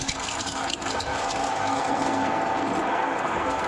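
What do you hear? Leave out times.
Twin-shaft shredder running with a steady motor hum and whine.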